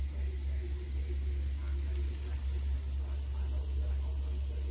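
A steady low hum under a faint even hiss, with indistinct voices faint in the background.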